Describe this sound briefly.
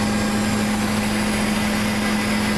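Helicopter in flight heard from inside the cabin: a loud, steady drone of rotor and engine with several held tones.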